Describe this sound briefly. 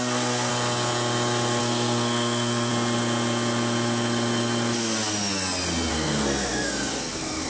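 Brushed DC motor (a modified Imperial motor) running steadily at about 7,100 to 7,400 rpm while drawing about 32 A from its battery bank, giving a steady high whine.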